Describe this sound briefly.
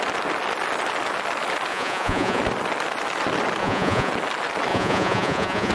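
Motorcycle riding along a road, its engine running under heavy wind noise on the bike-mounted microphone.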